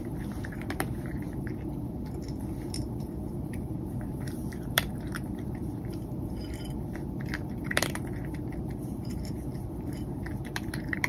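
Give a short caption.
A cat eating from a dish: faint chewing with scattered small clicks and a few sharper ones, over a steady low hum.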